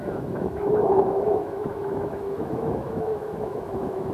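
Jet engines of an F-35A Lightning II and a second fighter jet flying overhead: a steady rumble with a droning tone, swelling a little about a second in.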